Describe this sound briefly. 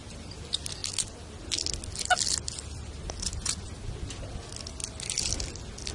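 Leaves being crushed by a person: irregular crunching and crackling in bursts separated by short pauses.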